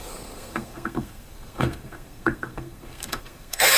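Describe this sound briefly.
Cordless drill/driver running steadily to drive a toilet-seat bolt into its plastic nut.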